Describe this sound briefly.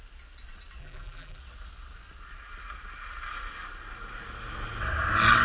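A rally car driving past at speed, its engine revving.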